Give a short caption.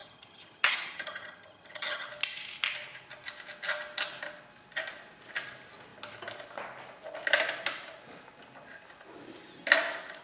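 Irregular small metallic clicks and taps from a wing nut, washer and bolt being handled and fitted on the aluminium bracket and grid of a TV aerial, some taps with a brief metallic ring.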